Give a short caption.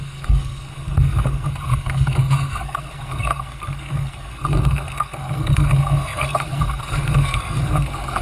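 River water rushing and splashing against the plastic hull of a Jackson Coosa sit-on-top kayak as it runs a riffle. A low, uneven rumble and irregular splashes sit under a steady hiss of moving water.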